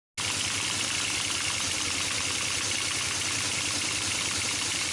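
Teletype ASR 33 running, a steady dense mechanical clatter that cuts in suddenly after a moment of silence, about a third of a second in.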